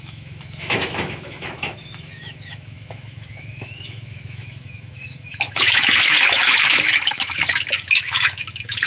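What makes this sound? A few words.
fish splashing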